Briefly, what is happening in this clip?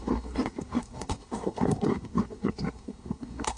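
Close-miked biting and chewing of a chunk of dry clay.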